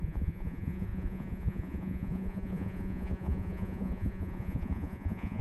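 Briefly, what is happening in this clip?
FPV model airplane's motor and propeller spinning up with a rising whine that settles to a steady pitch, heard from the onboard camera.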